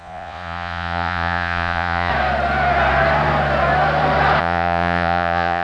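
Motor vehicle engines running steadily under a noisy jumble of crowd sound, fading in over the first second and fading out near the end.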